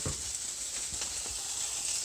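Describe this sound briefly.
Cod fillet frying in hot oil in a pan: a steady sizzle.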